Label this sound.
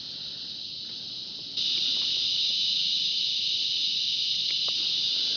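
insects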